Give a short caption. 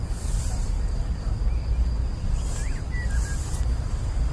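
Meadow insects chirping.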